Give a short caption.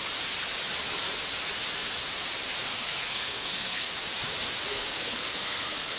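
Automatic onion peeling machine running: a loud, steady hiss without breaks or changes.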